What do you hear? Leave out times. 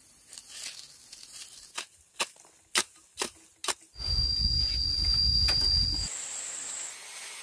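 A hoe chopping into dry soil, about five sharp strikes.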